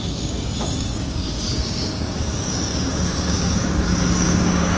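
A distant engine drone that grows louder from about three seconds in, over a steady high insect whine.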